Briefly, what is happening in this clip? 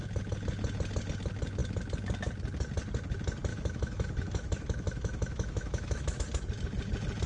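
Restored Lister D single-cylinder petrol stationary engine, its first runs after more than 20 years idle.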